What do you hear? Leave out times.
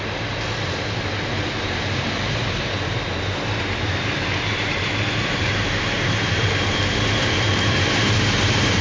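Providence and Worcester freight train approaching.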